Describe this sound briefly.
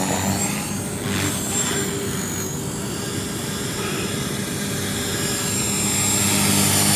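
Radio-controlled model helicopter flying, its rotor and motor whine swelling as it comes down to land.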